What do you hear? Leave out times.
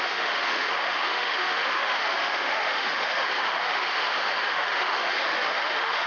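All-terrain vehicle running steadily under way: a constant engine and drivetrain drone with a few faint steady tones, no change in speed or pitch.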